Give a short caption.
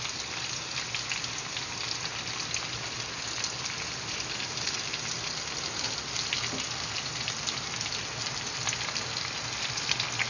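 Chicken pieces, potato chunks and green onion sizzling in a stainless steel frying pan: a steady frying hiss with scattered small pops.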